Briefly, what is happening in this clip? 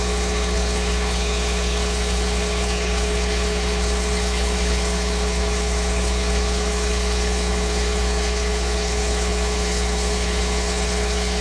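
Steady electrical hum, a low mains-type hum with a stack of overtones, over a layer of hiss.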